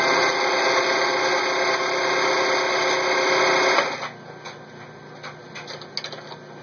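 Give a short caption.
Elna TSP 72C zigzag sewing machine stitching a decorative pattern at speed.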